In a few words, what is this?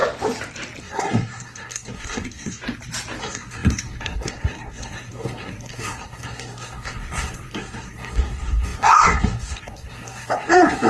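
puppy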